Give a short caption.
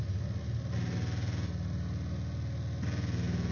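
Live hardcore punk band playing through loud, heavily distorted guitar and bass in a low, droning riff that shifts in blocks.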